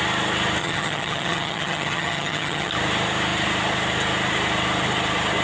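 Steady low hum of a motor running, with one faint click about two and a half seconds in.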